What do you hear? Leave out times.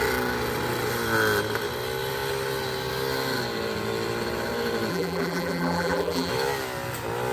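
Small engine of a hand-held railway tamping machine running hard and steadily, its pitch sagging and recovering several times as the vibrating tine is worked down into the track ballast under a sleeper.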